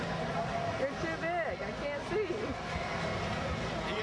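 Busy nightlife street noise: several voices talking and calling out over a steady hum of car traffic passing close by.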